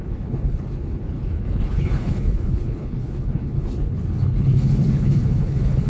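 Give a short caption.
Road noise heard inside the cabin of a moving car.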